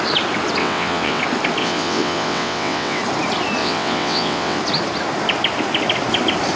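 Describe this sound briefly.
A shallow river rushes steadily over rocks in small rapids. Small songbirds chirp and trill over it throughout, several of them in quick runs of repeated high notes.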